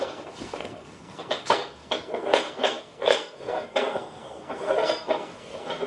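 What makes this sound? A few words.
objects clattering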